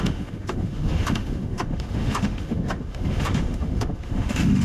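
Outboard boat motor running at idle on choke just after a cold start, with a regular beat about twice a second.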